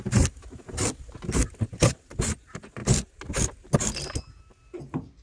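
A run of sharp metallic clicks and clinks as Phillips screws are backed out of a ute tailgate's inner panel with a cordless drill and collected in a metal magnetic tray.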